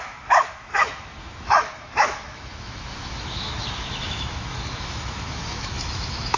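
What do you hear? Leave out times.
Podenco dog barking.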